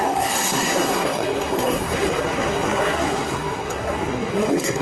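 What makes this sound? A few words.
train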